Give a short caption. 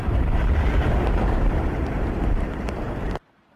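Gunfire on a military training field: sharp shots in quick groups over a low engine hum.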